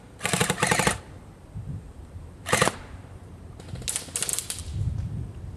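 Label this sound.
airsoft gun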